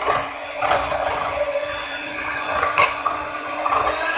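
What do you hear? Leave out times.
Electric hand mixer whipping eggs and sugar in a plastic bowl, its motor whining and its beaters rattling and knocking against the bowl.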